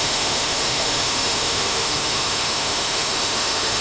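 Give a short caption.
Steady hiss with a constant high whine and fainter steady hum beneath, unchanging throughout; no blasts or shots are heard.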